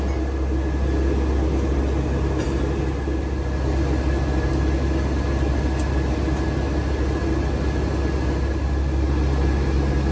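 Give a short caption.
Steady cabin drone inside a Boeing 757-200 in flight, from its Rolls-Royce engines and the airflow, with a deep constant hum and a few faint clicks.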